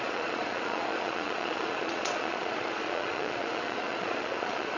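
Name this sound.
background din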